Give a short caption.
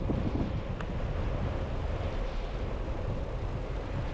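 Wind buffeting the microphone, a loud steady rumble.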